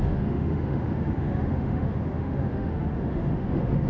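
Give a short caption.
A car driving, its engine and tyre noise heard from inside the cabin as a steady low rumble.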